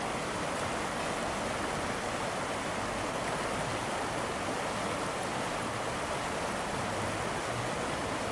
吉安溪, Ji'an Township - Streams of sound
Streams of sound, Traffic Sound, Combat aircraft flying through, Very hot weather
Zoom H2n MS +XY